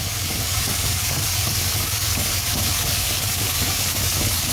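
Marinated chicken pieces sizzling steadily in a frying pan: the water has cooked off and the chicken is frying in its oil and masala. A low steady hum runs underneath.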